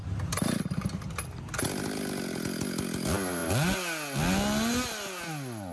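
Stihl MS382 two-stroke chainsaw engine running, revved up twice in quick succession about three and a half and four and a half seconds in and dropping back each time.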